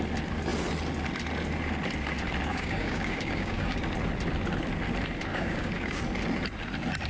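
Wind buffeting and rushing over a camera microphone while riding a bicycle, with a steady deep rumble and frequent small crackles.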